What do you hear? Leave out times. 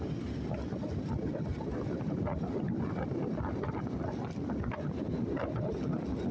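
Wind buffeting the microphone of a moving rider, over a steady low rumble of road and engine noise.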